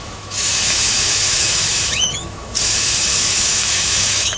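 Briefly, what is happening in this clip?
Air blown by mouth through a small two-stroke generator carburettor's fuel inlet, hissing past the float needle valve.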